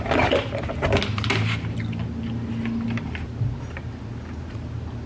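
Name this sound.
lint roller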